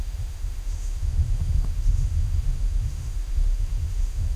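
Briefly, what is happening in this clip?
Outdoor field ambience: a steady low rumble.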